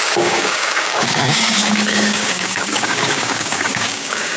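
Plastic bag of golden linseed rustling as it is handled and tipped, with a few small clicks of seeds falling. The loudest rustle comes about one and a half seconds in, followed by a brief low hum.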